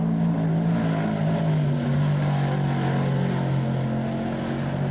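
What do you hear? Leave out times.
Dirt modified race car's V8 engine running hard at full throttle.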